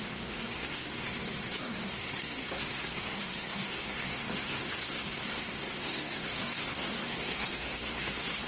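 Flour-coated bone-in chicken thighs sizzling in hot oil as they brown over a high flame: a steady hiss thick with fine crackles.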